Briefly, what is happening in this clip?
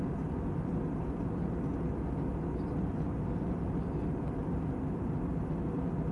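Jet airliner cabin noise in cruise flight: a loud, steady rumble of engines and airflow, heaviest in the low end and unchanging throughout.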